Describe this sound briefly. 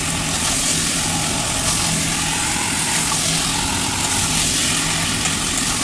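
Chicken curry sizzling in an iron kadai, a steady noisy hiss with a low hum under it. A metal spatula scrapes and clinks against the pan.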